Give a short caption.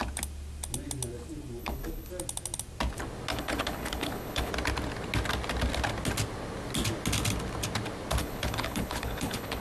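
Fast typing on a computer keyboard, a continuous clatter of key presses.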